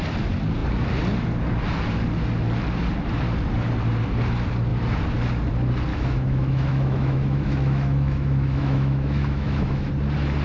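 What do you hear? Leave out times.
Motorboat engine running under way.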